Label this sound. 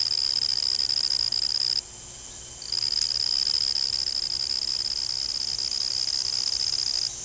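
insect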